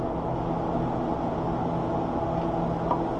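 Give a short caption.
Pistol shots from a Taurus PT 838 .380 ACP semi-automatic.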